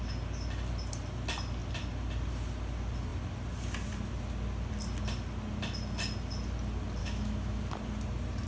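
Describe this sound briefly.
Puppy pawing and mouthing a piece of bread on a tile floor: scattered faint clicks and taps at irregular intervals over a steady low room hum.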